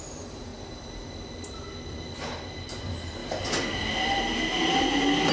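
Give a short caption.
Metro train pulling out of the platform.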